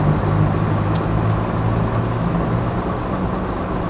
Stalos, Crete, morning bell
morning church bell